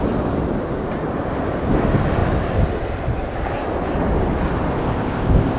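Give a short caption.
Steady rush of surf and wind, with gusts of wind buffeting the microphone.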